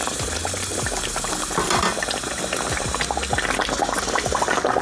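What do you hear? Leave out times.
Hot canola oil with fried red onion slices poured from a frying pan onto a pot of ndole, hissing and crackling as it meets the wet greens.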